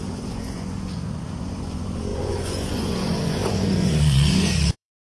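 A motor vehicle's engine running and slowly growing louder, as if approaching, then cut off suddenly near the end.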